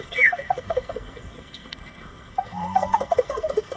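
Hand-held bird-call whistles imitating birdsong: many rapid, overlapping short chirps, with a falling whistle about half a second in and a brief held note near three seconds.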